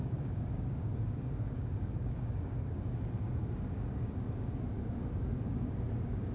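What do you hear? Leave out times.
An automatic car wash's air dryers blowing on the car, heard from inside the cabin.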